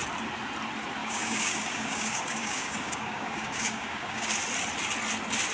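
Thin plastic bags rustling and crinkling in short bursts as a hand opens them and moves through green chillies, over a steady background hiss.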